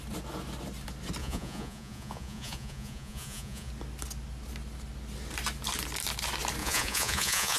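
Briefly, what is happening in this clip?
Foil trading-card pack wrapper being torn open and crinkled by hand.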